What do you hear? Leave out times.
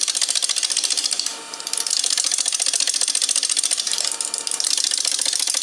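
A turning tool cutting a spinning wooden bowl blank on a woodturning lathe: a loud, continuous hissing scrape as shavings come off. It is broken by a longer pause and several brief ones when the tool leaves the wood, and in those gaps the lathe's steady motor hum comes through.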